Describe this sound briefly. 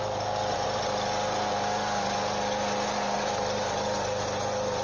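Walk-behind gasoline lawn mower's small engine running steadily at constant speed while mowing grass.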